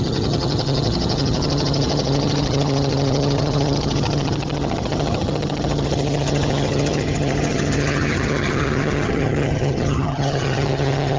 Sound effects > Vehicles
Robinson R44 helicopter take off
Robinson R44 ( I think ) take off at Bonamazi wildlife reserve in KZN South Africa, a rhino de-horning mission.